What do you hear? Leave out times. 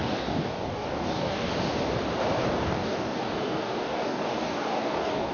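São Paulo Metro Line 1-Blue train pulling into the station: a steady rumble of wheels on rail, with wheel squeal in gliding rises and falls, easing off as the train slows to a stop.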